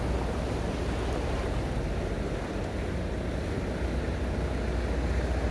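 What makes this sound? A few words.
vehicle splashing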